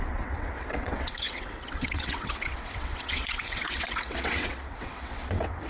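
Water trickling and splashing over a wet polished granite gravestone as a hand wipes the stone, with scattered short wet scraping sounds and a dull thump near the end.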